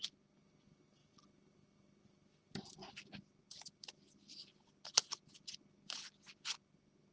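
Oracle cards being handled: card stock sliding and scraping against card as a deck is fanned through by hand, in a string of short strokes. Most come from about two and a half seconds in, the loudest a sharp snap around five seconds in.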